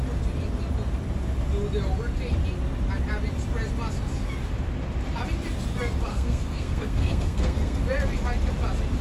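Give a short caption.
Cabin noise of a Transmilenio bus rapid transit bus under way: a steady low engine and road rumble, with indistinct voices over it and a single sharp knock late on.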